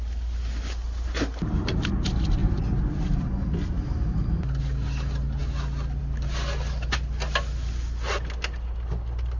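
Hand work on wiring inside a generator enclosure: scattered clicks, taps and scrapes of wires, flexible conduit and metal panel parts. Under it is a steady low rumble that grows louder about one and a half seconds in and settles into a steady low hum about halfway through.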